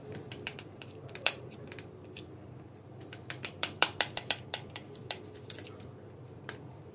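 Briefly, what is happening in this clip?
Knife cutting a steamed egg block into small pieces on a plastic plate, the blade clicking and tapping against the plate in irregular runs of sharp clicks.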